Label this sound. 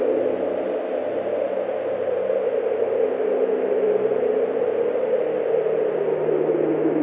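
wind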